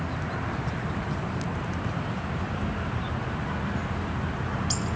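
Steady rumble of road traffic outdoors, with a brief high squeak near the end.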